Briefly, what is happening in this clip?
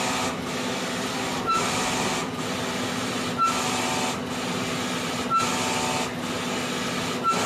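Wide-format sublimation inkjet printer printing transfer paper: a steady mechanical hum as the print head carriage works.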